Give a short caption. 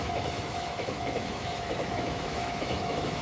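Sound of a real freight train.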